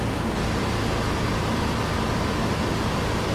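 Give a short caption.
Steady loud rush of the dyno's large cooling fan and the car turning the rollers, with the low hum of the Twingo's turbocharged Renault F4R four-cylinder held at a steady speed underneath.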